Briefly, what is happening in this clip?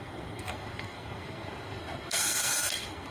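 Cordless drill driving a screw into a wooden chair frame, in two short runs.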